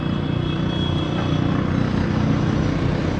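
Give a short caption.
Steady, distant din of city road traffic heard from high above.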